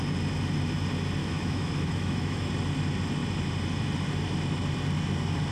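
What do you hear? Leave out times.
A Bitzer refrigeration condensing unit running steadily, its compressor and condenser fan making an even drone with several held tones. It is running normally with a full charge of R22 refrigerant, its suction line frosting.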